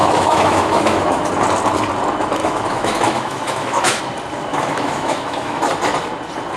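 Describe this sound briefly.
Train running on rails.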